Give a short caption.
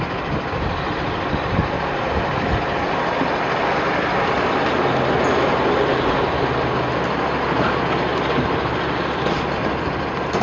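Street traffic: a large road vehicle such as a bus or truck running past.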